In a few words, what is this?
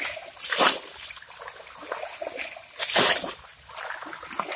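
water splash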